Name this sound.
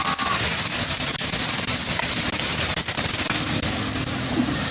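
frying food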